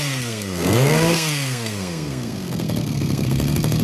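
Zenoah GE2KC brush cutter's small two-stroke engine revved up and down twice, its pitch rising and falling, then settling to a steady idle a little under three seconds in.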